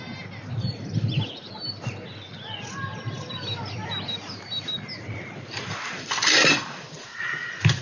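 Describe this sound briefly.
Metal spade scraping and scooping ash and embers.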